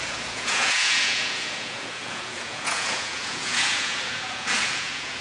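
Roller hockey play: sharp slaps of sticks and puck on the rink's plastic floor, about four in a few seconds, each trailing off in the hall's echo over a steady hiss.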